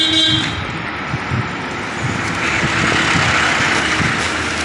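Street traffic and vehicle engine noise, opening with a brief pitched tone that lasts well under a second. A hiss swells and fades in the middle, as of a vehicle passing.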